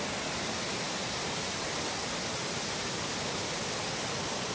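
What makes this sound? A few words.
waterfall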